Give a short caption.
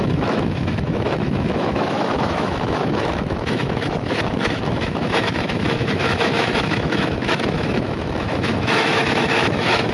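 Wind rushing over the microphone mixed with a mountainboard's pneumatic tyres rolling fast on asphalt: a steady, dense rushing noise with many small bumps and rattles.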